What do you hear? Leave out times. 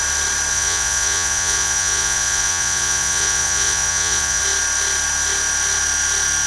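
Onboard sound of a T-Rex 600 radio-controlled helicopter's motor and rotor head, running at a steady high whine with the model resting on the ground.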